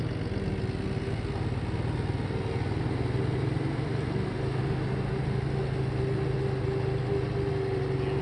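Fendt Vario tractor engine and forage harvester running steadily together under load while chopped grass is loaded into the trailer, a continuous even engine hum without breaks.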